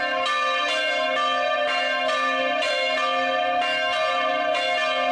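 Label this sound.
church bell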